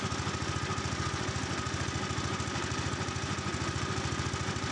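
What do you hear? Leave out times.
Small boat engine running steadily as the wooden motorboat moves along, with water rushing past the hull.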